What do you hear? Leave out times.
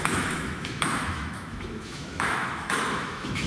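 Table tennis ball clicking off bats and the table over and over through rallies, in a hall with some echo. Voices can be heard in the background.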